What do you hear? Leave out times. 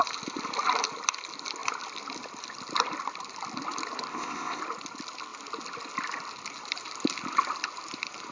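Underwater ambience picked up by a submerged camera: a constant crackling, fizzing hiss of seawater, with a few louder swishes of water movement.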